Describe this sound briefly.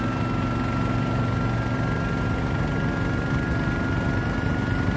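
J34 turbojet engine spooling up during a start.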